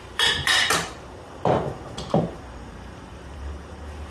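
Aluminium camping cookware clinking as cups are handled in a nested pot: three quick clinks about half a second in, then a louder knock and a lighter one around two seconds in.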